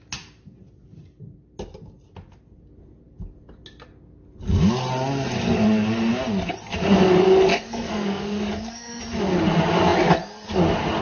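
Immersion (stick) blender puréeing avocado, cilantro and lemon juice into a thick dressing in a tall beaker. A few faint knocks first; then the motor starts about halfway through, its pitch rising and falling in pulses as it works through the mixture, with brief dips, and it stops just before the end.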